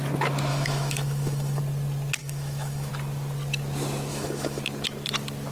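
Scattered sharp clicks and light rustles of hands handling climbing-rose canes and twine and of footsteps moving off, over a steady low hum. One click about two seconds in is the loudest.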